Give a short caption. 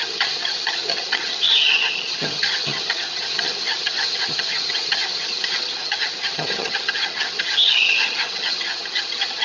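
Minced garlic, lemongrass, shallot and chili sizzling in hot oil in a nonstick frying pan, stirred with wooden chopsticks that tap and scrape against the pan many times.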